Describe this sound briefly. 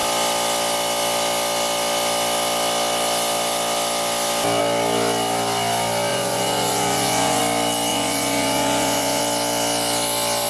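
A handheld power tool running steadily as it shapes the padding on a car roof.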